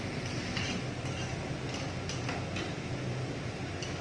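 Metal spatula clinking and scraping against a wok as chilli paste is stirred in, with several irregularly spaced strikes. Under them runs a steady hiss of the paste frying in oil.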